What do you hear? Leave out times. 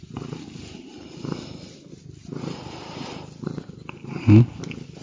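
Calico cat purring softly, the purr swelling and fading with each breath.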